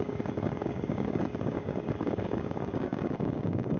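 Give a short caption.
ebm-papst 6318/19HP 48 V tube-axial server fan running steadily.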